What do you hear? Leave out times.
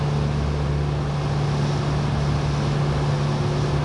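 Piston engine and propeller of a light single-engine airplane in flight, heard inside the cabin as a loud, steady drone with a constant low hum.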